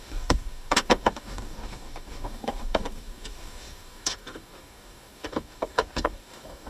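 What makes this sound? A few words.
screwdriver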